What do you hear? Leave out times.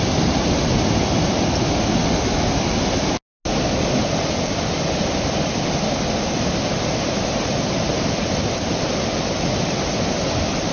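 Muddy flash-flood torrent rushing over rocks and a road crossing: a steady, continuous rush of water, broken by three brief gaps of silence.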